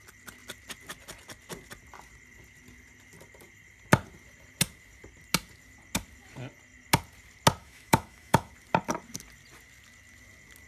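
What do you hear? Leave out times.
Knife chopping small fish on a thick round wooden chopping board.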